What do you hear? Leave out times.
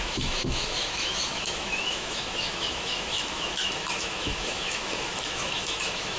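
Eating by hand: fingers mixing rice on a steel plate, with chewing and small clicks, while small birds chirp in the background.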